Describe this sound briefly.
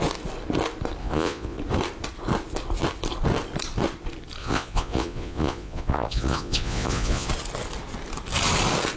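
Shaved ice topped with matcha powder being bitten and chewed close to the microphone: a dense run of crisp, icy crunches, louder in a few stretches.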